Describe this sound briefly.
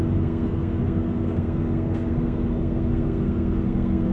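Scania K230UB city bus's rear-mounted diesel engine and driveline running under way, heard inside the passenger cabin.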